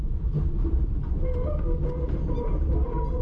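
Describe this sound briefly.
1944 Melbourne SW6-class tram No. 893 running along the track, heard from its cab: a steady low rumble with a few sharp clicks as the wheels cross rail joints and points.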